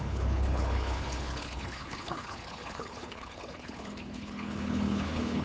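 Tamarind water being poured into a cooking pot, a trickling, splashing pour that swells twice.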